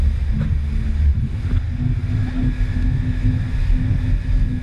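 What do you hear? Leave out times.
Jet ski engine running steadily under way, a constant drone beneath heavy wind buffeting on the microphone and rushing water.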